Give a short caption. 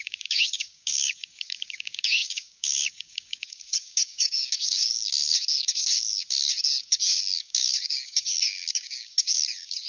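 Swiftlet call track used to lure swiftlets into nest houses: many swiftlets twittering in a dense, unbroken chatter of high chirps.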